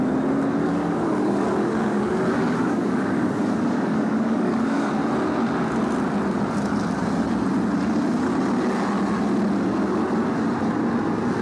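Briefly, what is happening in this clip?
A pack of BriSCA F1 stock cars racing, their big V8 engines running loud and continuous. Several engines overlap, repeatedly rising in pitch as the cars accelerate out of the bends.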